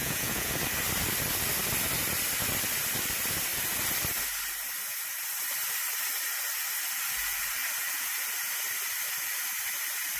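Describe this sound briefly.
R134a refrigerant gas hissing out of a refrigerator's sealed system as it is vented, carrying the air inside out with it: a crude purge in place of vacuum pumping.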